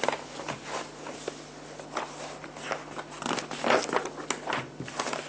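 Irregular crinkling and rustling with scattered small clicks and crunches, busiest about three and a half seconds in.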